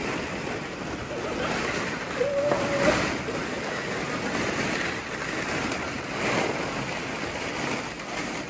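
Plastic balls in a ball pit rustling and clattering as someone moves around in them, a dense, steady surf-like rustle.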